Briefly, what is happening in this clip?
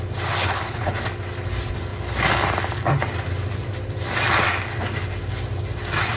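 Soapy sponges squeezed under a thick heap of foam.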